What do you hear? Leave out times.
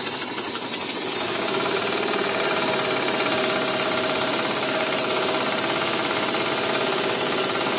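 Steam blowing off through a pressure relief valve on a homemade boiler.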